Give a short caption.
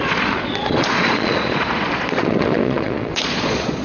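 Distant fireworks and firecrackers going off across the city.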